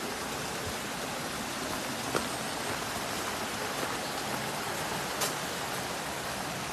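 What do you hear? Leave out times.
Small mountain brook babbling: a steady rush of running water, with a few sharp clicks over it.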